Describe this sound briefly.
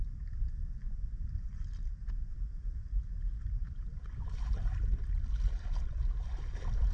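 Wind on the microphone, a steady low rumble, over water lapping and splashing around a kayak.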